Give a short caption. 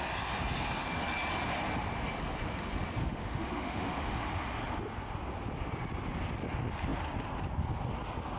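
Twin-engine jet airliner on landing approach passing low overhead.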